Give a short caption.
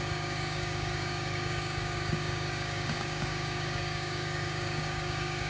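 Steady mechanical hum of a running machine, made of several held tones at an even level.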